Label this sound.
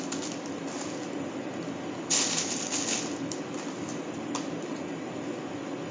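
plastic bag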